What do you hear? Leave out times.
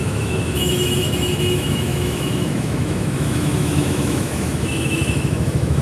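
Steady road traffic: engines and tyres of motorcycles, cars and buses, with several short horn notes.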